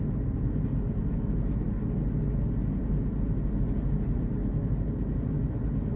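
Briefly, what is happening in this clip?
Steady running noise inside the cab of a V/Line VLocity diesel railcar in motion: a low engine and wheel-on-rail rumble, with a few faint clicks.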